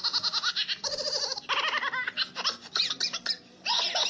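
A young girl laughing hard in several long bursts of quick, pulsing ha-ha sounds that die away near the end.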